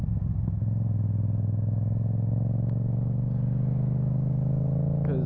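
Motorcycle engine running under way, with a short click a little under half a second in, after which the engine note settles and climbs slowly as the bike gains speed.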